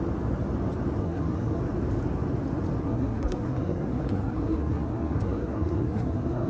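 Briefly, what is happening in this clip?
Steady airliner cabin noise in flight: an even, low rush of engines and airflow, with a few faint light clicks.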